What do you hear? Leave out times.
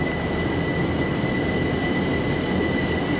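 Passenger train running slowly through a station: a steady rumble of wheels and running gear with high, drawn-out wheel-squeal tones that slowly slide in pitch.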